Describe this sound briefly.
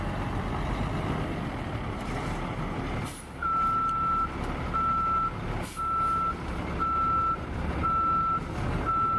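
A mixer truck's Cummins 10-litre straight-six diesel runs while the truck manoeuvres.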